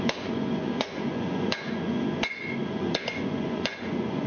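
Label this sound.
anvil hammering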